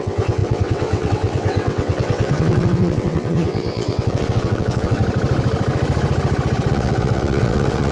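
Motorcycle engine running as the bike rides slowly along, with a steady, even pulsing beat.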